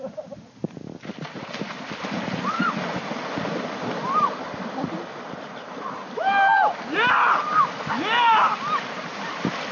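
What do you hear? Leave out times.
Bare feet running on sand.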